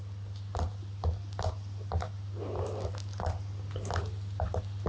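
Silicone pop-it fidget toy bubbles being pressed in, each giving a short soft pop: about nine faint, irregular pops over five seconds.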